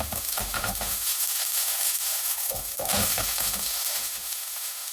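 Chive pancake sizzling in oil in a nonstick frying pan, with a slotted spatula pressing and scraping it against the pan; a louder scrape comes about three seconds in.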